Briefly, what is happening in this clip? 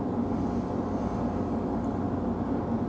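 Steady low room hum.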